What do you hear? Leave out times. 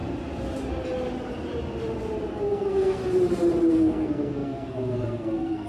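1996-stock Jubilee line Tube train's traction motors whining as it brakes into a station: several tones fall steadily in pitch as the train slows, over a low rumble from the wheels and track.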